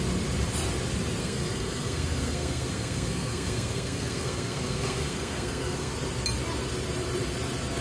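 A person eating flat rice noodles with wooden chopsticks, chewing and slurping over a steady background noise, with one sharp click of the chopsticks about two-thirds of the way in.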